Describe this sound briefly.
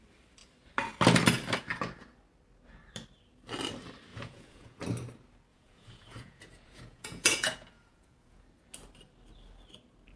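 Scattered clicks, taps and clatter of a circuit board, small components and hand tools being handled on a workbench.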